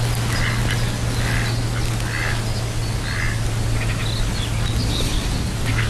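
Duck quacking, four calls spaced about a second apart in the first half, over a steady low hum.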